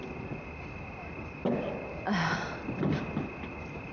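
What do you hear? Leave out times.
A car door is opened with a sharp clunk.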